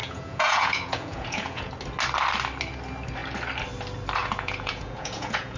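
Hands scooping wet penne pasta out of water in a steel plate and dropping it onto a second steel plate: splashing, squelching and light clatter against the metal in four short bursts, the loudest about half a second in.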